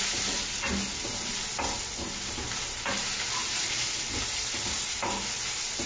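Chopped garlic, chillies and turmeric sizzling in a little oil in a non-stick wok, sautéing until they wilt. A slotted spatula stirs them, knocking and scraping against the pan every second or so; the sound starts abruptly at the very beginning.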